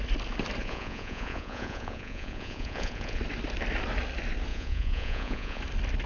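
Specialized Stumpjumper mountain bike rolling fast down a dirt singletrack: a steady rush of knobbly tyres on dirt and wind on the action camera's microphone, with a heavy low rumble and a few sharp clicks and knocks from the bike over bumps.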